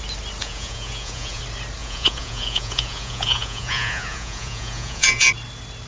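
Small clicks of a metal teaspoon and steel can being handled, ending in two sharp knocks about half a second apart around four and a half seconds in, with birds chirping faintly in the background.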